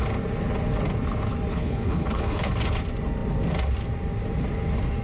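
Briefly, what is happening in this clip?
Inside a moving bus.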